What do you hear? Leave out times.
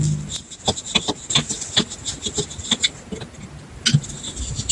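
Screwdriver backing out small screws from an old tweeter's faceplate: scattered light clicks and scrapes of metal on metal and plastic.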